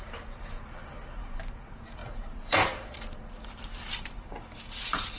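Light clicks and knocks of pizzas being taken out of a toaster oven, with one sharp metallic clank about three seconds in that rings briefly, and a smaller clack with a short scrape a couple of seconds later.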